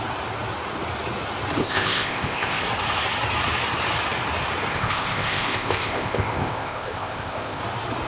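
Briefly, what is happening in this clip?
00 gauge model Class 73 locomotive and a rake of eight model coaches running round a layout.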